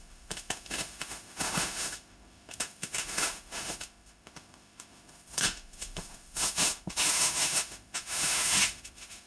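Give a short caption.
Cardboard box and packaging being torn open by hand: repeated ripping and rasping of tape and cardboard, broken by sharp clicks and knocks.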